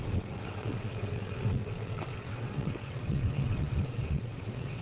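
Riding a bicycle along a paved road: a steady, uneven rumble of wind on the microphone mixed with tyre and road noise.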